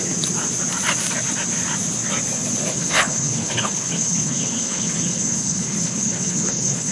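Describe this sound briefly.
An adult dog and a puppy play-fighting, with faint low growling and scuffling, over a steady high drone of insects.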